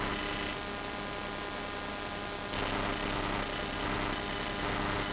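Steady hiss with a constant electrical hum and buzz, with no distinct event standing out.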